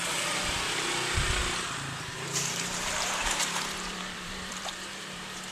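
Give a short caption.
Ice clattering and tea sloshing as a plastic dipper pours and stirs through a bucket packed with ice.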